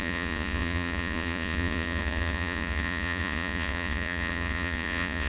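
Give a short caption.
Rescue helicopter hovering with its rotor and turbine engines running, heard from the open cabin door: a loud, steady din with a constant high whine.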